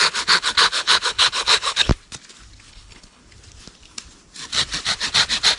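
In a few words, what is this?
saw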